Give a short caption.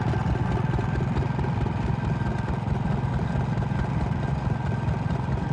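Vintage stationary engines running steadily with rapid, even firing.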